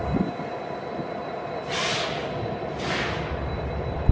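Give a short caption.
A lash-up of EMD SD70MAC diesel locomotives, two-stroke V16 engines, running steadily as the freight train approaches.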